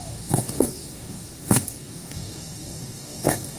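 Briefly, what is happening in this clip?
Spotted doves scuffling on the ground, their wings striking.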